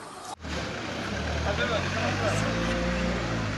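A low, steady engine-like hum that starts abruptly about half a second in, with people talking over it.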